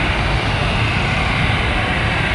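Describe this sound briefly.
Airliner engines running steadily.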